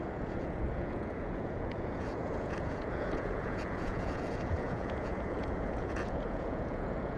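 Steady wind rush on the microphone and tyre noise from a mountain bike riding along an asphalt road, with a few faint clicks and rattles from the bike.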